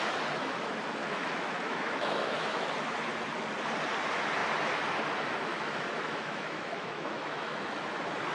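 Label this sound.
waves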